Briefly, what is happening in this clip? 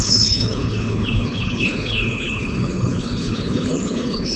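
Morning birdsong from several wild songbirds: many short chirps and phrases overlapping.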